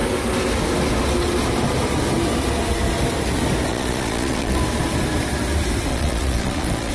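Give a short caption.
London Underground train running over a brick railway viaduct.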